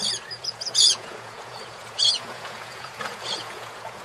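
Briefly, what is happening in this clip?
Birds calling in short, separate squawks at irregular intervals.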